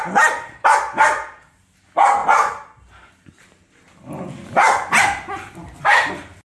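Small white spitz-type dog barking in short, sharp barks: a quick run of about five at first, two more about a second later, then another three after a pause.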